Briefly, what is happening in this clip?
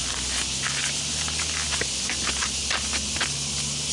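Outdoor background: a steady high hiss with rapid fine ticking.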